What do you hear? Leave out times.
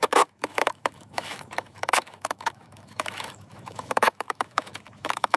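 Adhesive tape being pulled off its roll and wrapped around the cut seam of a large plastic water bottle, with irregular crackles and snaps throughout and the thin plastic crinkling under the hands.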